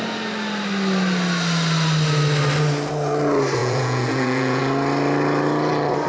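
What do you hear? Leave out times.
Ford Focus ST hill-climb race car's engine revving hard, its pitch climbing under acceleration and dropping again several times as it lifts and shifts for the bends, over a few passes as it approaches and goes by, with tyre hiss from the wet road.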